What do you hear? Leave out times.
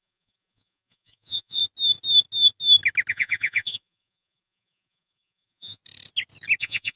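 A small bird singing three short phrases of rapid, high trilled notes.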